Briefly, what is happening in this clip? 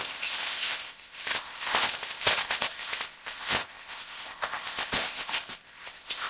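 Plastic bubble wrap crinkling and crackling as hands pull and tear it open, in irregular handfuls with a few sharp cracks among the rustle.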